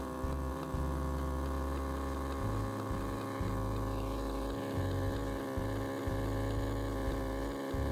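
Carbureted four-cylinder sport motorcycle engine idling steadily, with its fuel tank off and the carburetors exposed while they are being tuned.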